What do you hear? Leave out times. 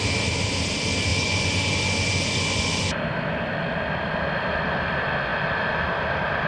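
Jet airliner engines running at a distance: a steady rushing noise with a thin high whine.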